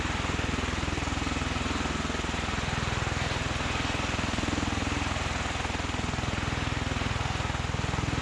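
MV-22 Osprey tiltrotor hovering: loud, steady rotor and turbine noise with a fast, even pulsing, stopping abruptly near the end.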